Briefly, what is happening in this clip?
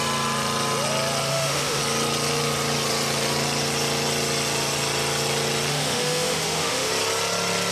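Mud truck's engine revving hard as the truck plows through a deep mud pit.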